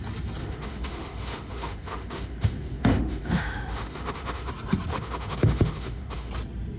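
A bristle brush scrubbing over the plastic casing of an intruder-alarm motion detector and the wood around it, dusting off cobwebs: continuous rasping with a few sharp knocks, the loudest about three seconds in.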